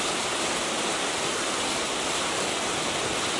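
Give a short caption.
River rapids: whitewater pouring over and around boulders in a steady, unbroken rush.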